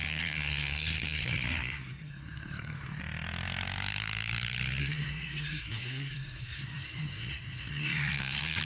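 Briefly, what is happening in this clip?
Ice-racing dirt bikes passing by several times, their engines revving up and down through the gears.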